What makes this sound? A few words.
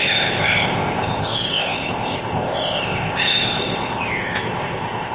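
animal call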